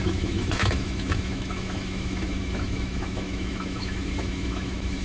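Kitchen background: a steady low hum with one sharp knock about half a second in and a few faint light ticks.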